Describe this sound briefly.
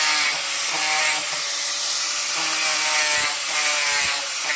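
Electric angle grinder running and grinding the rim of a wooden wheel.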